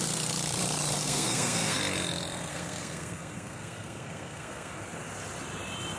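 Small commuter motorcycle engine running as the bike rides past close by, loud for about two seconds and then fading away into steady street traffic noise.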